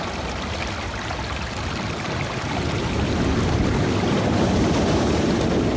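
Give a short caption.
Lake Michigan waves breaking and washing in over a stony shore, water rushing and trickling among the rocks.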